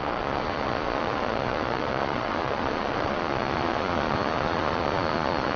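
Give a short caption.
Steady background hum and rush of a large indoor hall, like air-handling noise.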